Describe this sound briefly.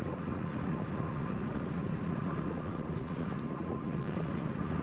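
Steady road noise heard from the rider's seat of a moving motorcycle in city traffic: engine, tyres and rushing air.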